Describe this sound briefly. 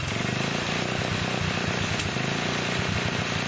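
Honda CL70's small single-cylinder four-stroke engine running steadily on its stand.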